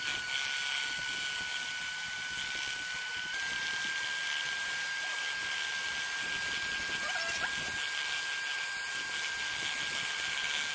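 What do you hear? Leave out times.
Electric hand mixer running steadily, its beaters whipping instant coffee, sugar and cold water into a stiff foam in a plastic bowl.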